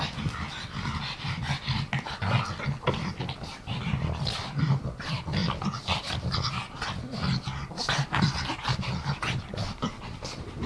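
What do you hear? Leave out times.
Two pugs play-fighting.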